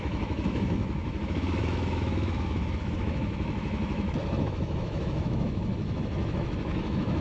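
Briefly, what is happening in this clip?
Motorcycle running while being ridden, its engine noise steady throughout, with a few short knocks over it.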